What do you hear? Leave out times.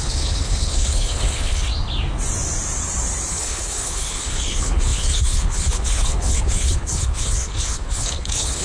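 Aerosol spray-paint can hissing as paint is laid onto a wall. There are longer sprays first.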